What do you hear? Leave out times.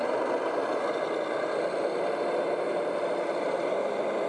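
Radio-controlled scale Mercedes Zetros 6x6 dump truck making a steady truck-engine sound as its tipper body raises.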